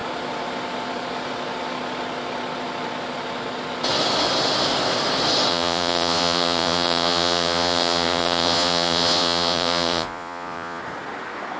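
Diesel fire engine running at idle: a steady engine hum, then a much louder, hissing whoosh for about six seconds up close to the truck that cuts off suddenly, leaving quieter outdoor road ambience near the end.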